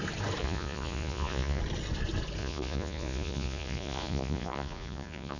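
Water trickling and splashing in a boat's livewell, with scattered crackles from a clear plastic fish weigh-in bag being handled, over a steady low hum.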